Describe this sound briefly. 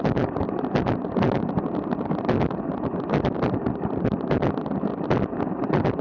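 Road bike riding fast over rough, cracked asphalt: wind rushing on the camera microphone and tyres rumbling, with frequent sharp knocks as the wheels hit the cracks that run across the path.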